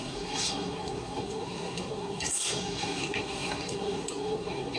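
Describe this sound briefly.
Close-up eating sounds: wet chewing, lip smacks and small clicks as meat is gnawed off a piece of braised oxtail held in the fingers.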